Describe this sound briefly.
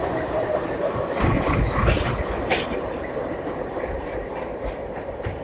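WDG-class ALCO diesel locomotive passing close by: its diesel engine runs with a steady whine, and its wheels click over the rail joints.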